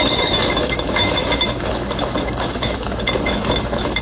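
Dry Swiss Rolls cereal puffs poured from the box into a glass bowl, a dense run of small clicks and clinks on the glass. The clicks are loudest at the start and thin out and grow quieter as the pour slows.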